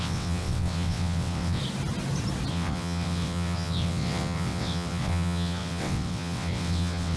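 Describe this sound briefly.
Outdoor ambience.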